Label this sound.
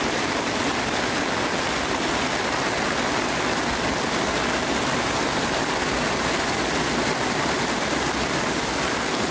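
rain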